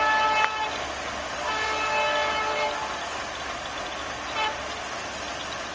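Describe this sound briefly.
Indian Railways diesel locomotive horn sounding in three multi-tone blasts.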